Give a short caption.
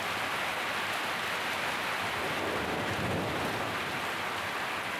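Heavy storm downpour pouring steadily onto a garden, a dense, even hiss.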